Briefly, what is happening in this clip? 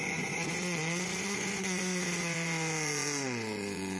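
Portable fire pump's engine running hard at high revs, pumping water into the attack hoses.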